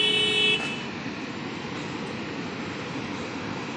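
Fast-flowing canal water rushing out through culverts under a bridge, a steady rush. A vehicle horn honks once, for under a second, at the start and is the loudest sound.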